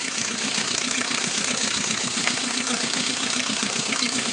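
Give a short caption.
Chrysler Voyager's 2.5-litre turbodiesel engine idling steadily.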